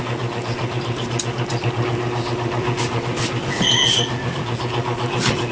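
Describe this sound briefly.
A metal spoon stirring stir-fried chicken and vegetables in an aluminium wok, with scattered clicks and scrapes against the pan, over a steady low mechanical hum.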